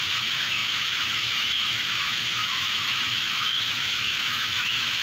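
Steady light rain, a soft even hiss, with a few faint high chirps from birds.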